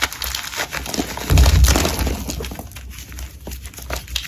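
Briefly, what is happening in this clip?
Blocks of gym chalk (magnesium carbonate) being crushed and crumbled by hand into powder: dense, grainy crunching and crackling, cutting out abruptly for a moment several times.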